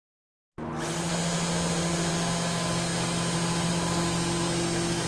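Spindle motor of a 3020 CNC engraving mill running at a steady speed: a steady whirring hum over a hiss, starting abruptly about a second in.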